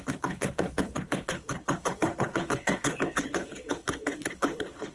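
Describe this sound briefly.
Felting needle stabbing repeatedly through wool fibres into a foam felting pad: a quick, even run of soft taps. The wool is being pushed down and blended into the background felt.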